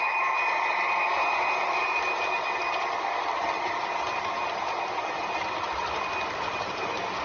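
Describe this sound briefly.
H0 scale model train running on the layout's track.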